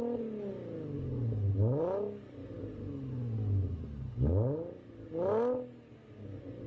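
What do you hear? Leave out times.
Mercedes-Benz C300 W204 V6 with its mufflers removed, revved in several quick throttle blips, each rising sharply and dropping back toward idle. It runs smoothly and sounds kind of high pitched, the rough idle cured by new spark plugs.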